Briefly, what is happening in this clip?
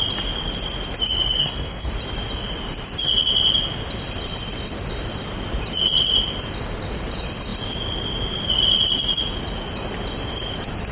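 Insects trilling: one steady, high, unbroken trill.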